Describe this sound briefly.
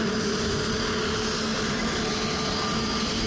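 Airbus A320neo-family jet's turbofan engines running as the airliner turns at the runway end before takeoff: a steady, loud rush with a held drone.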